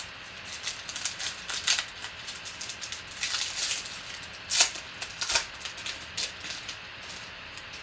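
A foil trading-card pack wrapper being crinkled and torn open by hand, as a run of irregular crackles. The densest stretch comes in the middle, followed by two sharp crackles. A steady low hiss lies underneath.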